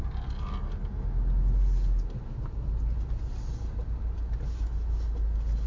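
Low, steady rumble inside the cabin of a Subaru WRX STI as it drives slowly: its turbocharged flat-four engine and road noise, a little louder for about a second near the start.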